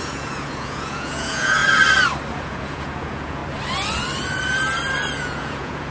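Small FPV quadcopter's motors whining as it passes close by twice. The whine rises and falls each time, the first pass about two seconds in being the louder.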